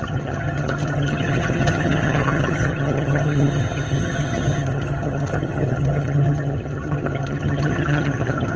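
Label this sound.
scuba regulator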